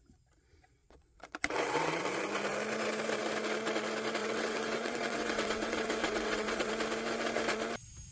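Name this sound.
kitchen appliance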